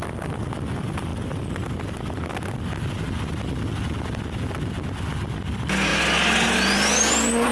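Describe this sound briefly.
Duramax diesel pickup under way, heard from the cab: steady engine and road noise throughout.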